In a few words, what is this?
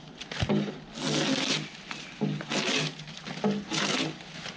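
drawknife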